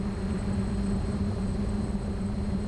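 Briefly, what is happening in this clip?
DJI F550 hexacopter's six electric motors and propellers running in flight, a steady drone with a high motor whine over a low rumble, heard close up from the camera on the airframe.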